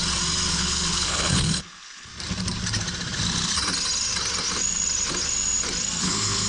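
Power drill running under load, its bit boring into a broken stainless-steel exhaust stud in an aluminum cylinder head. The drill stops about one and a half seconds in and starts again half a second later.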